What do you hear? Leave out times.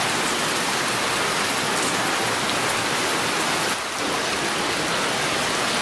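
Heavy rain falling in a steady, dense hiss.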